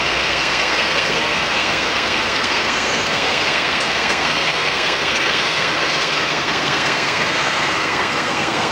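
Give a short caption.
Class 52 'Western' diesel-hydraulic locomotive, with its twin Maybach MD655 engines, growing louder as it approaches.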